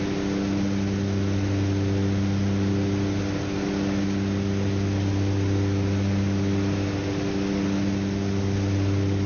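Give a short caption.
Propeller aircraft engines and propellers droning steadily in cruise, heard from inside the cockpit.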